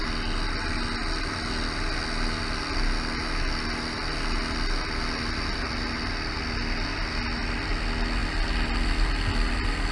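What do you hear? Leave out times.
Tractor engine running steadily while pulling an orchard sprayer, over a steady high hiss.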